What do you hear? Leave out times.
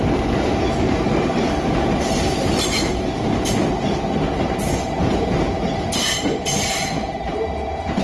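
Train running on the rails.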